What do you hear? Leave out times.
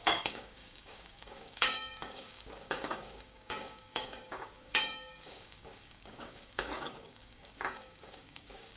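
A steel spoon stirring and scraping sliced onion and grated dry coconut as they roast in a kadhai, with irregular scrapes and clinks against the pan.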